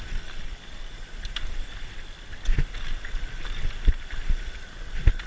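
Downhill mountain bike rolling fast down a dirt forest trail: wind buffets the action camera's microphone over a steady rumble of tyres and rattle, with a few heavy thumps as the bike hits bumps about halfway through and near the end.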